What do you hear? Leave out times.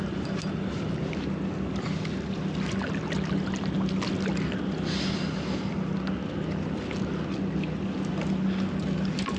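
A steady low engine hum.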